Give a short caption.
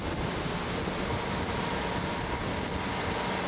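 Small boat's motor running steadily, with wind buffeting the microphone and water rushing past the hull.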